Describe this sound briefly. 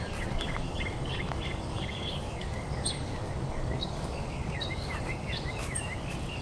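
Small woodland songbirds calling and singing, with quick runs of repeated chirps and trills, over a low steady rumble.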